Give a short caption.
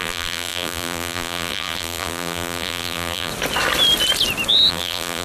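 Bare hands digging, slapping and squelching in thick wet mud, a series of short irregular wet smacks. A bird chirps briefly a few times.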